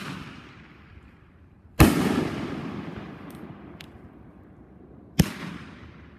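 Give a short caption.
Aerial shells from a 500-gram firework cake bursting overhead.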